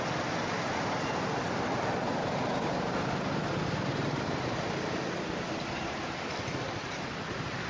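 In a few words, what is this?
road traffic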